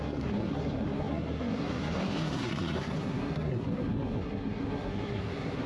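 Honda CB150 motorcycle running steadily at highway speed, its engine drone mixed with heavy wind rush over the microphone.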